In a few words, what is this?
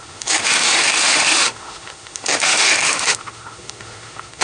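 fishing reel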